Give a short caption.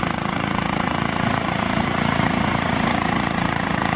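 ATV engine and its homemade front-mounted mower running steadily while cutting tall grass.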